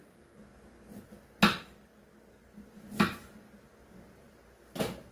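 Kitchen knife knocking down onto a wooden cutting board as food is cut, three sharp knocks roughly a second and a half apart.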